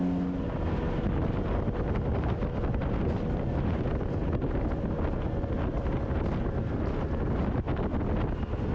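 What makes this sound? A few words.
outboard motor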